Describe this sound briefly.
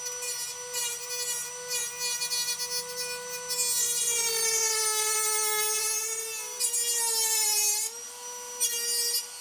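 Dremel rotary tool with a cutting wheel, running at a steady high whine and cutting thin car-body sheet metal.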